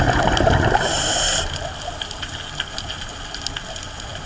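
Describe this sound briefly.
Scuba diver's regulator breathing underwater.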